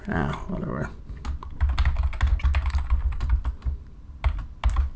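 Typing on a computer keyboard: a quick irregular run of key clicks.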